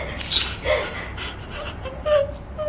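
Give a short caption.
A woman crying in fear: short gasping sobs and whimpers.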